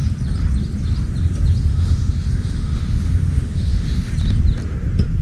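Low rumble of wind on the microphone in an open field, with a bird repeating a short high chirp a couple of times a second that fades out about four and a half seconds in.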